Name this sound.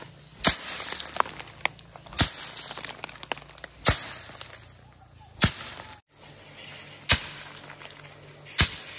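tool blows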